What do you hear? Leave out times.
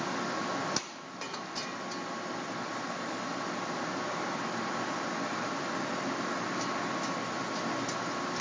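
Steady hum of a running press brake, with a thin steady high tone. A few sharp metallic clicks sound as the sheet and tooling are handled.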